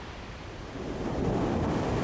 太麻里海岸, 太麻里鄉台東縣 Taiwan - Sound of the waves
Sound of the waves, Beach
Zoom H2n MS+XY
5 April, ~16:00